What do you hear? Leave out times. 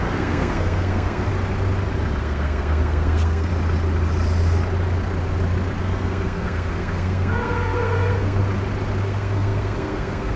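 City street traffic: a steady low rumble of passing vehicles.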